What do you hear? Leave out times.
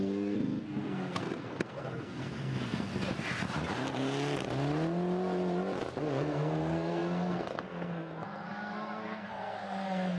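Rally cars driven hard, an Opel Kadett coupé among them: engines revving high and dropping off again and again through gear changes and lifts, with several sharp falls in pitch as cars go past.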